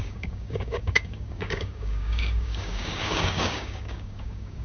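Sharp utility knife cutting through plastic T-section edge trim: a few light clicks, then a crunchy slicing sound from about two seconds in that lasts about a second and a half.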